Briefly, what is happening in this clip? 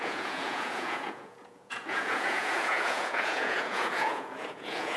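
A foam-capped tripod being pulled out of a long cardboard box: foam and cardboard scraping and rubbing against each other.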